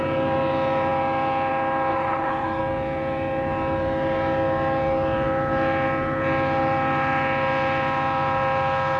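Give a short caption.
A lashup of Delaware & Hudson diesel locomotives, five Alcos and an EMD, working up a grade with a heavy grain train, a steady low engine drone.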